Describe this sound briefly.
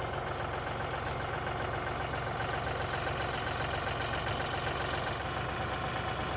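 John Deere loader tractor's diesel engine running steadily at idle.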